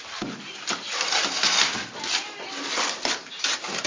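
Shovels scraping and knocking against a metal wheelbarrow while working wet concrete mix: irregular scrapes with sharp clinks.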